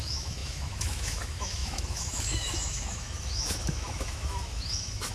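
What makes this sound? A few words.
monkey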